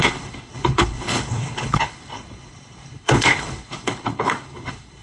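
Clicks and knocks of a DDR4 RAM stick being unlatched and pulled from its motherboard slot in a desktop PC, with the sharpest snap about three seconds in and lighter handling noise of gloved hands against the metal case between. A soft low thump near the end.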